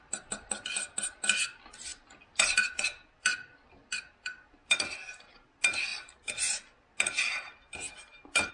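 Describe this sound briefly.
Knife and fork clinking and scraping on a plate while eating: a string of short, irregular clinks with a faint ring, coming in clusters.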